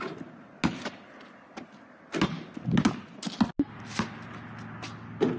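Basketball bouncing on an asphalt driveway and striking the hoop: a string of sharp, irregular thuds, about a dozen in all.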